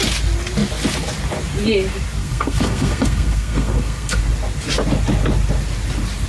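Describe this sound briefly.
Indistinct voices in short snatches, with scattered knocks and clicks from people moving about in a tuk tuk and a steady low rumble underneath.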